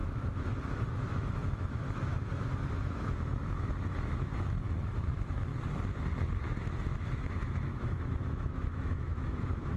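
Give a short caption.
Steady wind rush on the microphone while riding a Honda motorcycle at highway speed, with its engine running evenly underneath.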